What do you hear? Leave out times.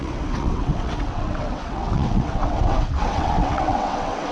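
Wind buffeting the microphone in uneven gusts.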